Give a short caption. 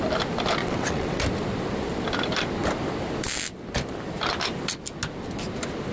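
Steel parts handled on a steel welding table: scattered clinks, knocks and scrapes of flat bar and gussets being fitted.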